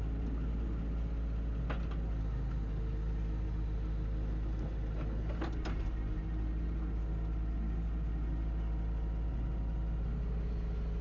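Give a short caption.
New Holland Kobelco E50.2 mini excavator's engine running steadily while the arm and bucket are worked, heard from the cab.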